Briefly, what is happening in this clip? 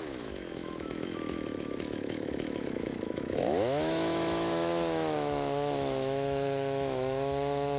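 Stihl chainsaw with a freshly sharpened chain cutting through a log at full throttle.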